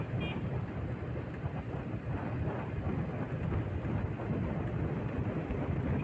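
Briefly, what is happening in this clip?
Steady rush of wind and engine noise from travelling along a road at riding speed.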